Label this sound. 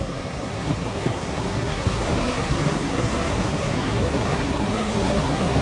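ocean surf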